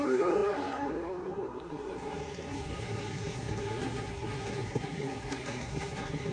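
A train horn sounds a multi-tone chord that dies away two to three seconds in. After it comes the steady rumble and wheel clatter of a train running past on the rails.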